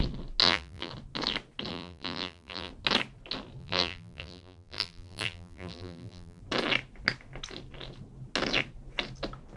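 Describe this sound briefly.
Irregular close-up taps and scratches, some in quick clusters, of fingers handling and tapping a bottle of tinted serum foundation near the microphone.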